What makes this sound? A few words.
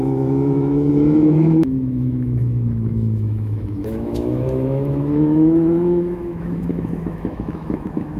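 vehicle engine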